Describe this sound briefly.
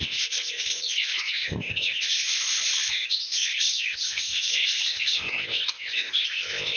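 A flock of budgerigars chattering and chirping all at once, a dense, continuous warble of many birds, with occasional low thumps beneath and a few brief dips in the chatter.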